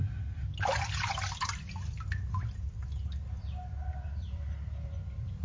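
Water splashing in a tub as a hand lifts a phone out, loudest for about a second near the start, followed by scattered drips and small taps.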